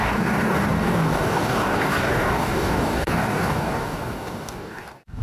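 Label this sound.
waves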